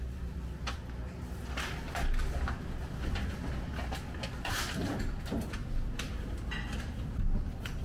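Scattered knocks, clicks and scrapes of work on an HVAC unit install, with two heavier thumps about two and seven seconds in.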